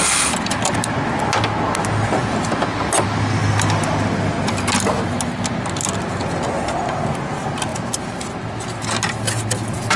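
Hand dismantling of a projection TV's lens housing: a loud harsh noise lasting about a second near the start, then scattered clicks and clanks of plastic and metal parts being pulled apart and handled.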